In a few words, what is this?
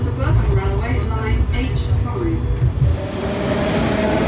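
subway train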